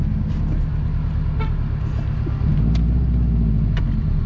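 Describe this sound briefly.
A car driving along a town street: steady engine and road rumble, with the engine note rising and falling as it speeds up and slows. Short car-horn toots sound a few times.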